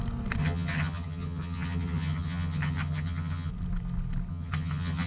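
Cabin sound of a 2006 Acura RSX Type-S's 2.0-litre four-cylinder with an Invidia Q300 exhaust and an AEM cold air intake, running on the road. The engine note holds fairly steady and eases slightly lower, with a few light clicks.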